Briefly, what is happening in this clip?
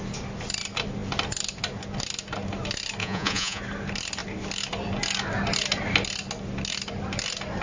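Ratchet wrench clicking as it turns a splined bottom-bracket tool, unscrewing a bicycle's square-taper cartridge bottom bracket from the frame.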